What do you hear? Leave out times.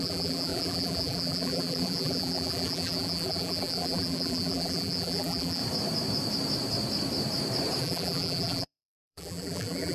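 An insect's high, steady trill, pulsing rapidly.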